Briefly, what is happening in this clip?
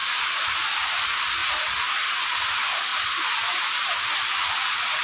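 Waterfall rushing: a steady, even hiss of falling water, mostly high in pitch with little low rumble.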